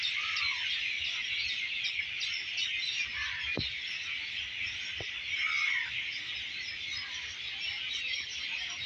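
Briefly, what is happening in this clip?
Dense evening chorus of many birds chirping and twittering together, with repeated short downward-sliding calls standing out.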